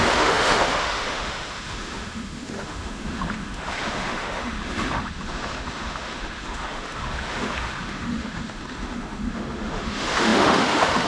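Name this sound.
sea waves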